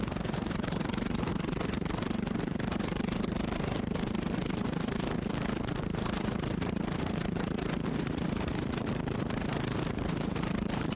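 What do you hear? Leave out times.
Yamaha XT660X's single-cylinder engine running through its exhaust, picked up close to the pipe. It holds a steady note and level throughout, with no revving up or down.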